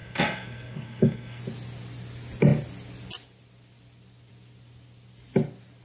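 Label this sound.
handling noise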